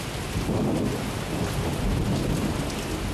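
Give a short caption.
Steady rain falling.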